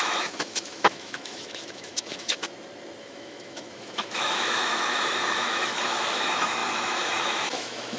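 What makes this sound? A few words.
heat gun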